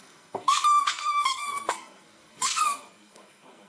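A squeaky toy ball squeaked by a puppy biting down on it: a loud run of squeaks from about half a second in to just before two seconds, then one more short squeak near three seconds.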